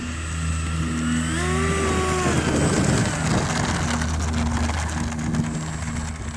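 Electric ducted fan of a foam RC F/A-18 jet whining while it rolls on the runway. The whine glides gently down, rises and falls again about a second in, over wind noise and a steady low hum, and fades out at the end.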